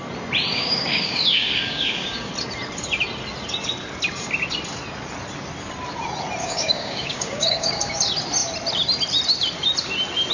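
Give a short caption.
Outdoor ambience of several birds chirping and whistling.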